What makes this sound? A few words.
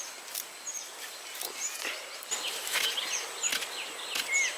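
clicks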